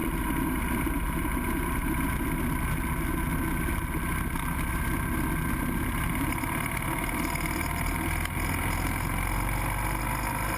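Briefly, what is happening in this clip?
Motorcycle engine running steadily at road speed, heard from a camera mounted on the bike, under a constant rush of wind and road noise.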